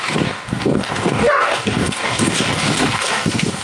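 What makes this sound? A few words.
dog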